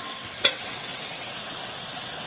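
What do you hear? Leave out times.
Onions and ginger-garlic paste sizzling steadily in hot oil in a metal pot.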